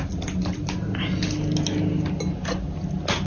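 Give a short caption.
Small irregular clicks and taps of eating by hand: fingers tearing meat off a bone in a glass dish, with some chewing. A faint steady low hum runs underneath.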